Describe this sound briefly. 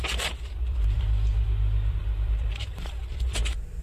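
Steady low engine rumble, with sharp clicks and knocks.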